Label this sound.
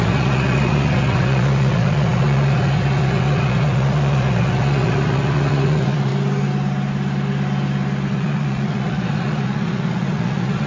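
tractor engine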